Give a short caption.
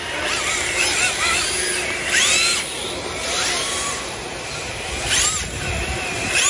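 Electric RC drift cars running on a smooth concrete floor, their brushless motors whining up and down in pitch with each burst of throttle, again and again, over a hiss from the tyres sliding.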